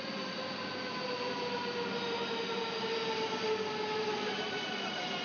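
Shinkansen train pulling into the platform and braking: a steady rush and rumble of the passing cars, with a whine that falls slowly in pitch as the train slows to a stop.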